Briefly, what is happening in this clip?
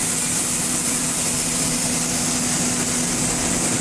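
PE/PP film granulation line running: the machinery's motors give a steady mechanical hum with several held tones under a constant high hiss.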